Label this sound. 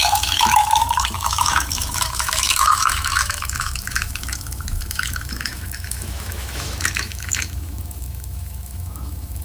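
pouring drink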